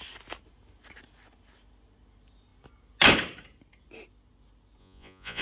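Car door being shut on its newly fitted lock: a few light clicks, then one sharp bang as the door latches about three seconds in, followed by quick latch clicks near the end.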